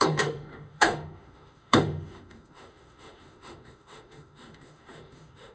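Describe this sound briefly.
Three sharp metallic knocks on a copper water-heater pipe, each with a short ring.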